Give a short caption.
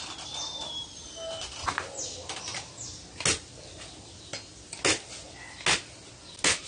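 Machete chopping hands of green bananas off the stalk on a wooden plank.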